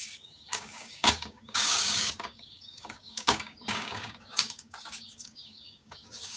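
Sheet of cardstock being slid and lined up on a plastic paper trimmer: short bursts of paper sliding and rustling, with several sharp clicks and taps.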